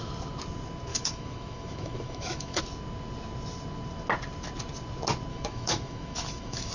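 Trading cards being handled on a table: a handful of sharp, isolated light clicks and taps spaced about a second apart.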